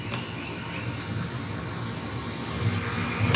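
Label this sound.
room tone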